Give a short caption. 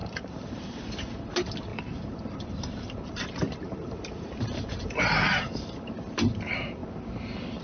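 Eating and drinking sounds inside a vehicle cab over a steady low hum.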